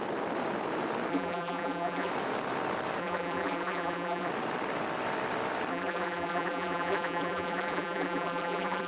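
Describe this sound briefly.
Paramotor's two-stroke engine and propeller running steadily in flight, a constant loud drone whose pitch shifts slightly now and then.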